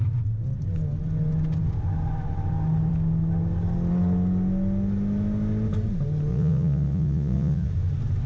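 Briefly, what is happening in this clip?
Turbocharged four-cylinder car engine heard from inside the cabin under hard acceleration.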